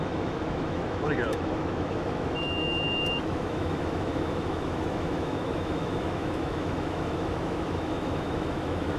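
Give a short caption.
Steady cockpit noise of a Cessna Citation Encore business jet in flight on approach.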